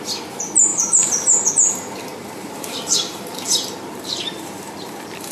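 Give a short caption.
Eurasian tree sparrows chirping.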